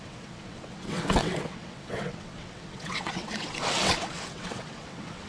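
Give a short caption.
A hooked bass being landed by hand beside a fishing kayak: water splashing and sloshing, with a few sharp thumps.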